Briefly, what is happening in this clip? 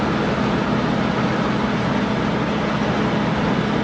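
Cold in-place asphalt recycling train at work.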